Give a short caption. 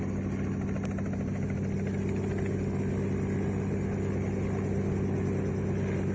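Light helicopter's engine and rotor running close by with a steady drone.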